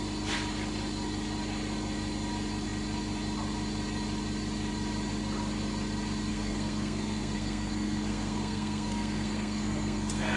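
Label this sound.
air compressor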